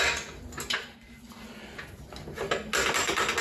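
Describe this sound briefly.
Hands working around a bare aluminum engine block.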